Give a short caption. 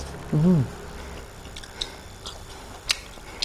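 A person chewing fried fish.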